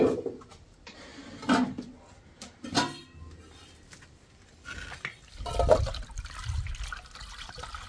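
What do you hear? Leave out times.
Water from a garden hose running into a metal cooking pot as it is filled and rinsed, with knocks and clanks of the pot being handled.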